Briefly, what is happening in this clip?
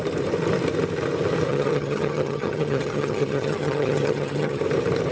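Belt-driven electric meat grinder running under load: a steady motor hum under a dense crackle of hard pieces being crushed through the cutting plate.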